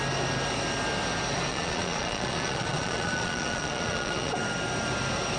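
Jet engines of Air Force One, a Boeing 747 (VC-25A), running on the ground: a steady rushing hiss with high whining tones, one of them slowly falling in pitch. A brief sharp chirp about four seconds in.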